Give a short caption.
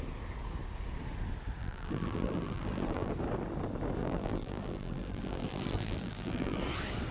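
Wind buffeting a bike-mounted camera's microphone as a road bike rides at speed, with road traffic passing alongside.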